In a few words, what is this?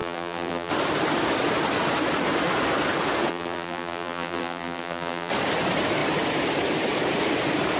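river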